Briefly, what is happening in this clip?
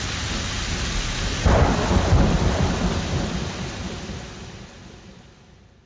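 Rain falling.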